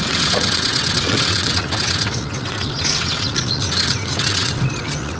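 Songbirds chirping and singing, with short whistled notes that rise and fall in the second half, over steady outdoor background noise.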